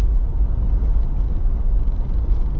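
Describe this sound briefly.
Cabin noise of a vehicle driving slowly on a dirt forest road: a steady low rumble of engine and tyres.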